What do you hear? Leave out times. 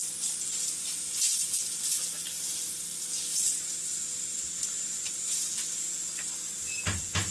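Ghee sizzling steadily under a stuffed paratha frying on a flat iron tawa.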